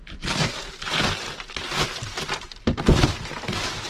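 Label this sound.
dry twigs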